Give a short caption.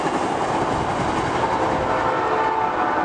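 A Metra commuter train approaches at speed, its diesel locomotive's engine growing louder.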